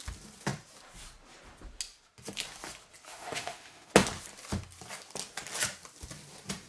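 Cardboard shipping box being opened by hand: a knife slits the packing tape, then the flaps are pulled open and paper-wrapped rolls are shifted inside. It comes as a string of short scuffs and knocks, the sharpest about four seconds in.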